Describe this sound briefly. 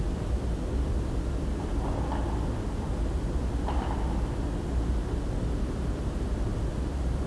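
Steady low hum of room noise with a few faint knocks.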